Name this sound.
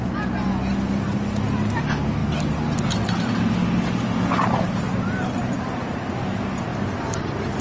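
vehicle engine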